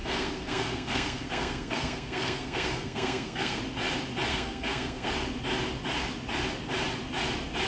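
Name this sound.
steam locomotive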